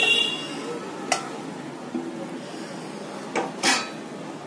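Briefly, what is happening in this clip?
Steel plate and steel bowl clinking and scraping together as shredded chicken and cabbage filling is pushed off the plate by hand, with a few sharp knocks and spells of high metallic ringing.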